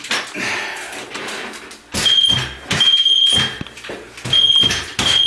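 Pin-type moisture meter on an extension pole, beeping high and steady about five times in the second half as its probe knocks against the bathroom drywall ceiling; the beeping signals that the ceiling is wet.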